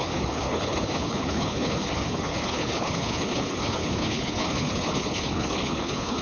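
A fast mountain river rushing in whitewater rapids over boulders: a loud, steady rush of water.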